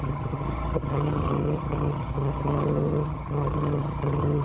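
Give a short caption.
2020 Yamaha YZ250FX's 250 cc four-stroke single-cylinder engine being ridden hard on a dirt trail.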